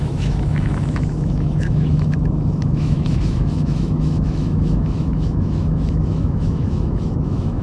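Steady low rumble with a low hum through it that fades about six and a half seconds in, and faint quick ticking over it from a spinning reel being wound in.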